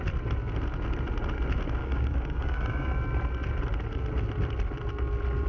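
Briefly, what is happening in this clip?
Motor and propeller of an RC model T-28 airplane running steadily while it taxis on tarmac, heard from a camera on the airframe under a heavy low rumble.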